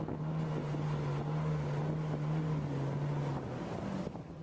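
Motorised river longboat's outboard engine running steadily at speed, with water rushing along the hull and wind on the microphone. The sound cuts off suddenly near the end.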